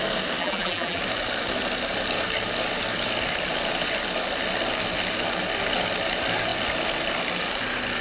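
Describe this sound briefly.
Electric hand blender with a wire whisk attachment running steadily, whipping an egg-yolk mixture for zabaglione.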